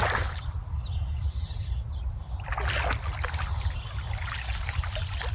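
Water splashing in a few short bursts, the strongest at the start and about three seconds in: a hooked largemouth bass thrashing at the surface as it is reeled in and landed.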